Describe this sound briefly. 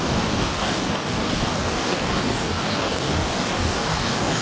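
River in flood: a torrent of muddy water rushing over and around a footbridge, a loud steady rushing noise.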